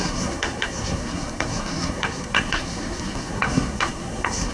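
Chalk writing on a chalkboard: a dozen or so faint, short taps and scratches at an uneven pace as a word is written.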